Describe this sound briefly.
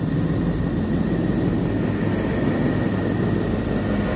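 The 'sound of Neptune' space recording.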